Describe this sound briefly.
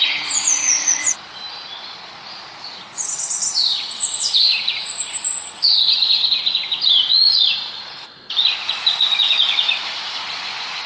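Small birds chirping and twittering in repeated bursts of quick, high, sweeping notes over a steady background hiss.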